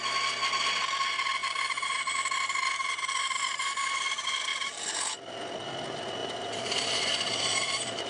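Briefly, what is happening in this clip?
A band saw running and cutting through small pieces of wood: a steady motor and blade tone over the rasp of the cut. It comes in a series of short takes that switch abruptly.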